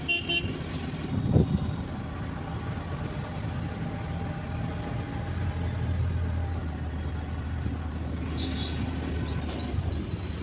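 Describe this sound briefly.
Road traffic noise from inside a moving vehicle, with horns honking several times.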